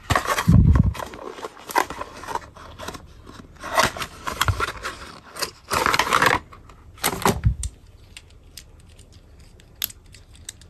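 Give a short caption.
Clear plastic packaging bag crinkling, rustling and tearing as it is handled, with scattered sharp clicks of small plastic parts.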